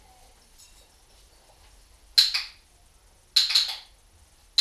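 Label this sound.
rattle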